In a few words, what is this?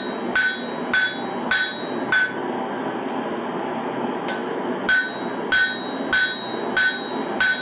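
hammer on anvil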